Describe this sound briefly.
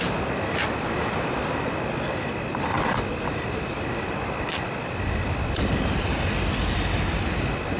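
Scattered faint clicks and knocks over a steady low hiss.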